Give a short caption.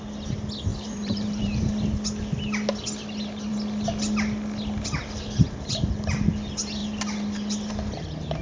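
Birds calling outdoors.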